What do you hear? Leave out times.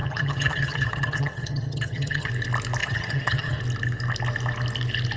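A thin stream of liquid trickling and dripping into a tall glass.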